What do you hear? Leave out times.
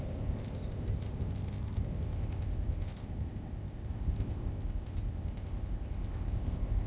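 Scania N94UB single-decker bus running on the road.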